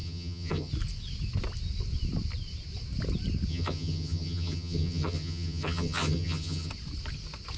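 Small waves lapping and slapping against the hull of a bass boat, with irregular knocks, over a low wind rumble on the microphone.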